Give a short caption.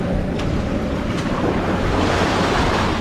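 Wind buffeting the microphone over small waves lapping at a sandy beach.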